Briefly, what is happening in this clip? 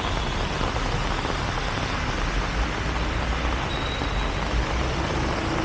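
Heavy rain falling in a steady, even hiss, with a constant low rumble underneath.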